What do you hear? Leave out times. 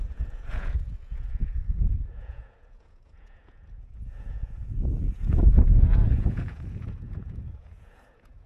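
Mountain bike riding over a dry dirt trail.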